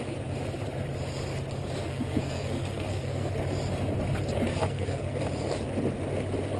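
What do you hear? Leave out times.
Sea water washing and splashing against the rocks of a jetty, with a steady rush of wind on the microphone.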